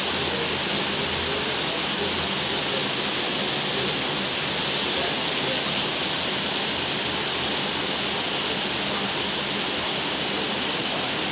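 Heavy rain pouring down on roofs and the street, a steady, even hiss.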